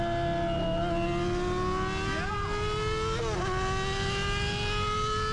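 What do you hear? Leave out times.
Engines of a Dodge Charger Scat Pack with its 392 V8 and a Suzuki GSX-R600 inline-four sport bike running hard side by side, heard from inside the car. The engine note climbs with speed.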